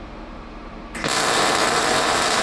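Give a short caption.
DECAPOWER XTRAMIG 200SYN MIG welder in its timed spot mode, laying five welds one after another.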